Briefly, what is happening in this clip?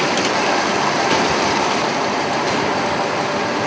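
Forge shop noise while spades are forged: a steady hum of machinery with irregular sharp metal clanks, about a dozen, as hot steel spade blanks are handled and worked.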